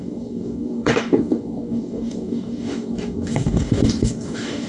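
Handling noise while eating: a short clatter about a second in, then a few sharp knocks as the phone is moved, over a steady low hum.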